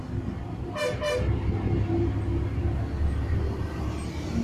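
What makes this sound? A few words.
bus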